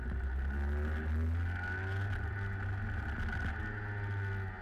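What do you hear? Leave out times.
Rotax Max 125cc two-stroke kart engine running hard on track. Its note climbs and falls as the kart accelerates and lifts off for corners.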